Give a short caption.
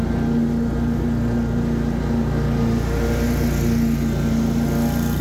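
Riding lawn mower's engine running steadily at a constant pitch, heard up close from the operator's position.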